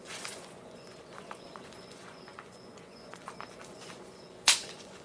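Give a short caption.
Small kindling fire crackling in a wood-fired kiln's firebox, with scattered sharp snaps.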